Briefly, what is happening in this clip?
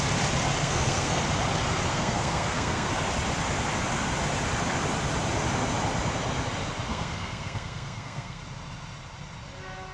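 A General Electric diesel-electric locomotive hauling a passenger train approaches.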